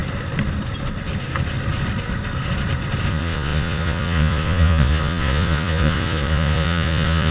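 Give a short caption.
Motorbike riding on a road, heard from the handlebars.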